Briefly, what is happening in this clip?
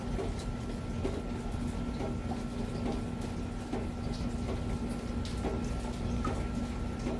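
Water dripping and trickling as a monsoon rain ends, with scattered small drips over a steady low hum and a faint high whine.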